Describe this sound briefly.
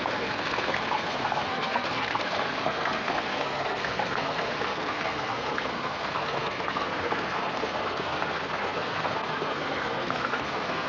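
Shallow creek running over rocks: a steady trickle of water.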